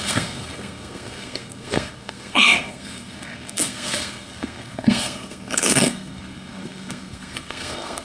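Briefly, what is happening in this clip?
Scattered short rustles and knocks over a quiet room: handling noise from a handheld phone being moved about.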